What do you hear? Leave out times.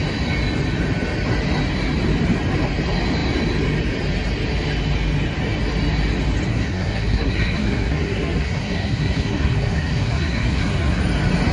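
Freight train cars rolling steadily past, steel wheels running on the rails.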